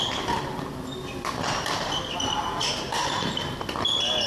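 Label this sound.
badminton racket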